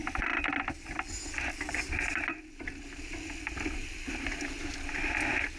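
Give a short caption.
Wind buffeting the microphone and water rushing along the hull of a sailing boat under sail, with irregular knocks and clicks throughout.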